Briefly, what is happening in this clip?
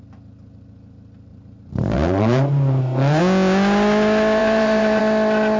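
Honda Del Sol's 1.6-litre D16Y8 VTEC four-cylinder engine and exhaust: a brief rev settling to idle.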